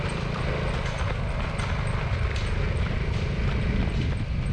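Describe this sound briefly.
Steady low rumble of a moving vehicle with wind on the microphone, and faint footfalls of marathon runners on the road.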